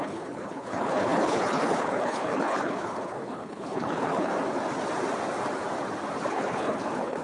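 Small Lake Michigan waves breaking and washing up a sand beach, a steady wash that swells with a new wave about half a second in and again around three and a half seconds in.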